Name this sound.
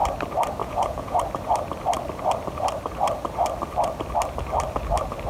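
jump rope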